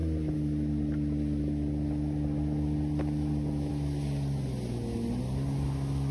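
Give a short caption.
Jet ski engine running steadily at speed.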